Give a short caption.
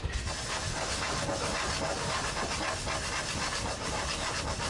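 Bread dough being rounded by hand on a floured wooden worktop: the cupped hand circles the dough piece quickly, giving a steady run of short, rhythmic rubbing strokes of skin and dough against the board.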